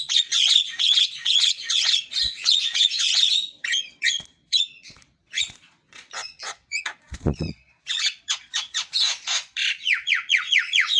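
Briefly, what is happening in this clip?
Javan myna singing vigorously: a long, dense run of rapid, varied chattering and squawking notes.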